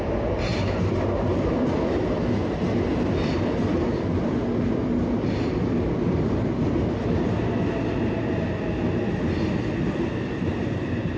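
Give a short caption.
Yokohama Municipal Subway Blue Line 3000S-type train, with a Mitsubishi IGBT-VVVF inverter, pulling into an underground station. Its wheels rumble and clack over the rail joints with a few sharp clicks, and the inverter adds faint steady tones.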